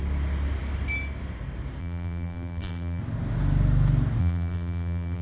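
Low engine rumble that swells to its loudest about three to four seconds in and then eases, with a short bright metallic ting about a second in.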